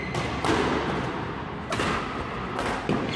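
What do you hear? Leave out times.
Badminton doubles rally: a quick run of sharp racket hits on the shuttlecock, with shoes squeaking on the court floor.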